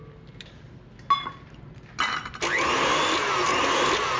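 Stand mixer with a wire whisk running for about two seconds, starting abruptly about two seconds in and stopping just before the end, briefly folding flour into beaten egg yolks and sugar. A short metallic clink about a second in comes before it.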